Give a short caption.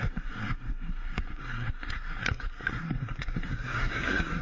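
Motocross dirt bike engine running hard as it races over a rough dirt track, heard through a helmet-mounted camera, with frequent knocks.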